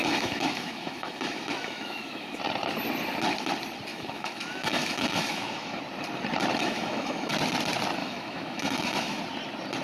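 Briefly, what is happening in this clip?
Fireworks display: aerial shells bursting one after another, with many sharp bangs, some close together, and longer rumbling booms in between.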